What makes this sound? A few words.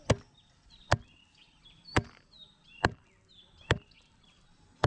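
chopping blade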